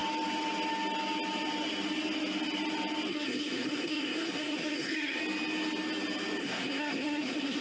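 WoodTec VP-1325 CNC router's spindle milling a wavy relief into a wood panel, a steady whine over rushing cutting and dust-extraction noise.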